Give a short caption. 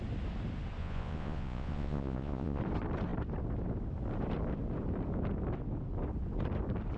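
Heavy wind noise buffeting the microphone: a loud, steady rumble that wavers slightly in strength throughout.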